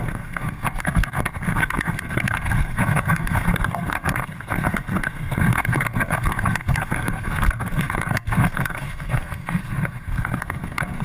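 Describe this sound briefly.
Mountain bike ridden fast over a rough dirt trail: continuous rattling and knocking of the bike and tyre noise over the bumpy ground, heard close from the rider's camera.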